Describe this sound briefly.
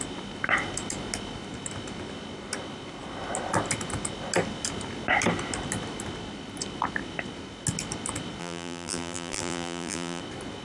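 Computer keyboard typing: faint, irregular keystroke clicks in quick clusters with short pauses, as a shell command is typed.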